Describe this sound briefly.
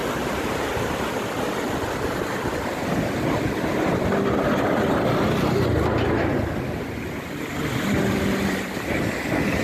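Steady rush of a fast-flowing rocky river.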